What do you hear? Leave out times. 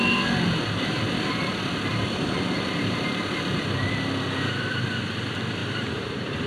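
Sport motorcycle engine heard from the rider's seat, its pitch rising and falling as the throttle is opened and eased in stop-and-go riding, over a steady rush of wind.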